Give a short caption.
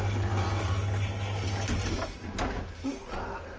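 Elevator running.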